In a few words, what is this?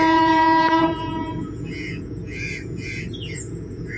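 train horn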